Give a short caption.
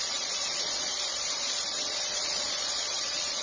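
Canister vacuum cleaner running steadily while its floor head is worked over a rug: an even, high-pitched rushing hiss with a faint whine beneath it.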